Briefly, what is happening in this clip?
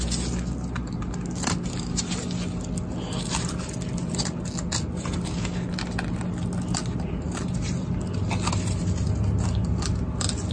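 Fillet knife scraping and ticking along a walleye's backbone and rib bones as the fillet is cut away, with many small irregular clicks, over a faint steady low hum.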